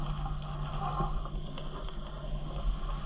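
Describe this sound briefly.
Leopard 42 sailing catamaran under way: water rushing and washing against the hulls over a steady low hum.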